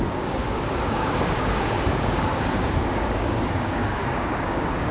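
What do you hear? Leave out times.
Steady road traffic noise from passing vehicles.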